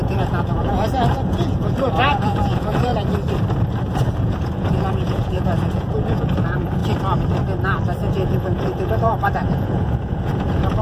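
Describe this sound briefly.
Steady low rumble of a vehicle driving over a rough, snow-covered dirt track, heard from inside the cabin.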